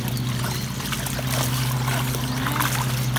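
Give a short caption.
Puppies wading through a shallow creek, their legs splashing in the water, over a steady low hum.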